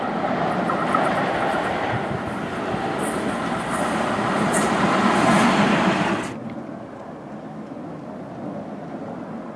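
PCC streetcar running past on the rails, loudest just before it cuts off suddenly about two-thirds of the way through, leaving a quieter steady outdoor hiss.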